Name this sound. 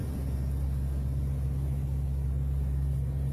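aircraft engine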